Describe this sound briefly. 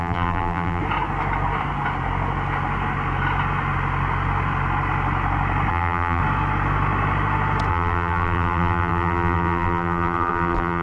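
New Holland T5060 tractor's four-cylinder diesel engine running steadily under load as it pulls a cultivator through the soil. It grows gradually louder as the tractor comes closer.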